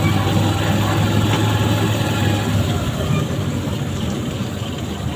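Motorcycle engine of a motorized tricycle running steadily under way, heard from inside the sidecar as a constant low hum.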